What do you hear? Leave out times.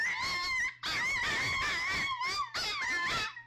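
American Hairless Terrier pups 'talking'.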